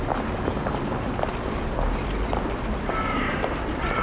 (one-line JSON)
{"title": "hilden, mittelstrasse, fussgängerzone", "description": "diverse schritte auf steingefliesstem boden, stimmen, einkaufstüten, ein fahrrad, eine krähe, kleines stundenläuten der reformationskirche, mittags\nsoundmap nrw:\nsocial ambiences/ listen to the people - in & outdoor nearfield recordings", "latitude": "51.17", "longitude": "6.94", "altitude": "58", "timezone": "GMT+1"}